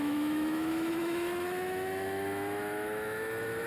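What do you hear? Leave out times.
2008 Yamaha YZF-R6's inline-four engine at race pace, heard onboard: the engine note rises and falls with the throttle through the corners, with quick dips at the gear changes as the rider shifts down. A steady wind rush runs underneath.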